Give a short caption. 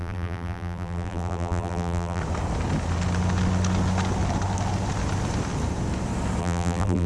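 Truck engine and drive noise heard while driving slowly on snowy roads.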